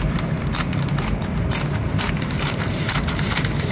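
Steel scissors snipping through a rhinestone transfer sheet with its protective film still on: a run of short sharp snips.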